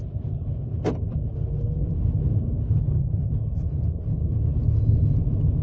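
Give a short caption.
Car engine and road rumble heard from inside the cabin as the car drives off down the street, growing steadily louder as it picks up speed.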